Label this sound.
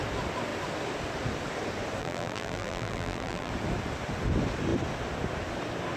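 wind and surf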